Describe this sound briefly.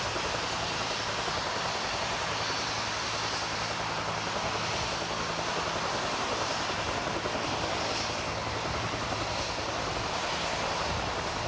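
Helicopter running steadily, a loud constant rush of engine and rotor noise with a low hum underneath.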